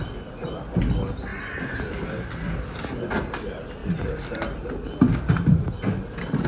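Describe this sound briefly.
Bricklaying by hand: a steel trowel scraping and clinking on bricks and lime mortar, with scattered sharp knocks as bricks are picked up, set on the bed and tapped down.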